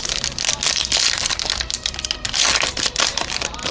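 Foil wrapper of a Panini Crown Royal trading-card pack being torn open and crinkled by hand, in irregular crackly bursts starting about half a second in.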